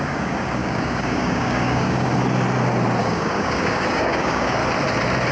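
City street traffic: a steady wash of passing cars, with one vehicle's low engine hum swelling through the middle.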